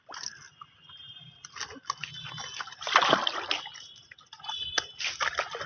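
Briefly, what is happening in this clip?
Wet splashing and slapping of live fish thrashing in a wet fishing net as they are picked out by hand, in about three loud bursts with smaller splashes between.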